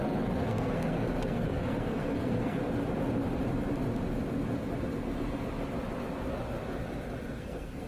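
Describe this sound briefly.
Steady road and engine noise inside a moving car's cabin.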